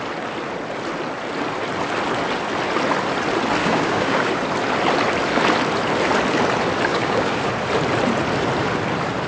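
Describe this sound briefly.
Running water, like a river flowing: an even rushing that swells and eases slowly.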